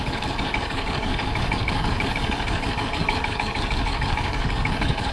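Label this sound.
power tiller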